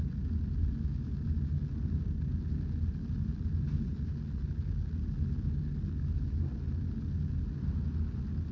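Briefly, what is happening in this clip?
Steady low rumble of background noise, unbroken and fairly loud, with no other sound standing out.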